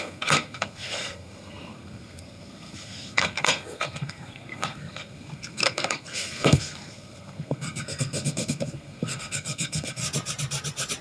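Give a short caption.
Coloured pencil shading on paper over a drawing board: quick back-and-forth scratching strokes in bursts.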